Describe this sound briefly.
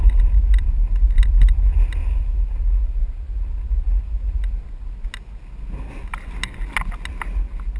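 Wind buffeting the microphone of a snowboarder's action camera during a fast run, a heavy low rumble that rises and falls, mixed with the snowboard's edge scraping and chattering over groomed snow.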